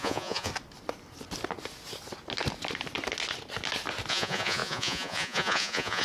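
Clear plastic Ziploc bag crinkling as it is handled and turned over in the hands. The crackles are sparse at first and come thicker from about two seconds in.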